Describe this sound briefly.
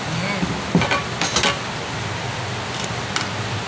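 A cooking utensil clinking and knocking against a cooking pot during stirring.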